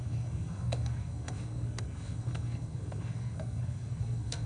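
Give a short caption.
Scattered light clicks and taps of a spoon against a glass mixing bowl as thick batter is poured and scraped out, over a steady low hum.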